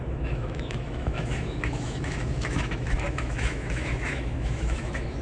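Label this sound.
dog claws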